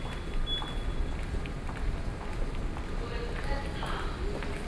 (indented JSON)
{
  "title": "Formosa Boulevard Station, Kaohsiung City - Walking in the station",
  "date": "2014-05-14 07:51:00",
  "description": "Walking in the station",
  "latitude": "22.63",
  "longitude": "120.30",
  "altitude": "13",
  "timezone": "Asia/Taipei"
}